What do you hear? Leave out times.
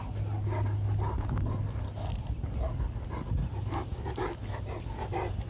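Great Dane panting in short, quick breaths, over a steady low rumble.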